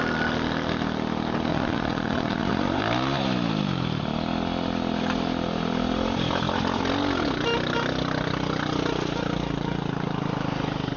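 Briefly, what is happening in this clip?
Small motorcycle engine heard from the rider's helmet camera, revving up and falling off again and again as it runs through the gears in traffic.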